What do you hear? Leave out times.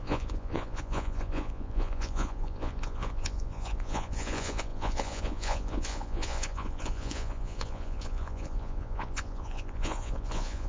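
Close-miked chewing of seasoned silkworm pupae.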